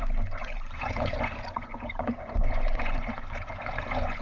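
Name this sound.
kayak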